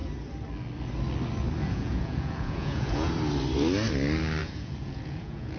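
Motocross motorcycle engines running on the race track, a steady drone with a few quick rises and falls in revs about three seconds in, as a rider works the throttle.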